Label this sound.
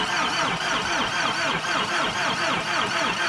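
tractor engine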